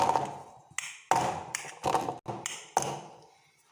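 Steel pressure-cooker separator pan full of cake batter tapped down on a kitchen counter, about six sharp taps each with a brief metallic ring. The tapping knocks trapped air bubbles out of the batter before baking.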